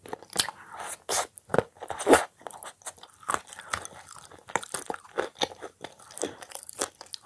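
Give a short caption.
Close-miked crunching and chewing of shortbread cookies dipped in a soft paste.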